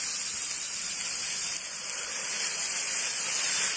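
Onions, tomatoes and peppers sizzling in a frying pan with a steady steamy hiss, just after a quarter cup of water has gone in, while a wooden spatula stirs them.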